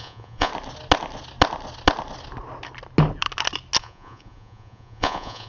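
Pistol shots in a quick string: four about half a second apart, then a pause filled with a few lighter clicks and knocks, then two more shots about half a second apart near the end.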